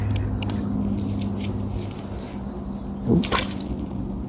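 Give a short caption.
Water dripping and splashing as a small grayling is played and drawn in on float tackle.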